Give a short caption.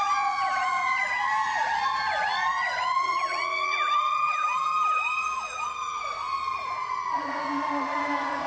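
Several fire truck sirens sounding at once as the engines pass, slow rising-and-falling wails overlapping fast yelps. Short steady horn blasts cut in a few times.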